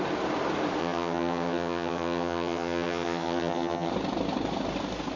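Steady rush of sea waves and water, with no distinct individual strikes.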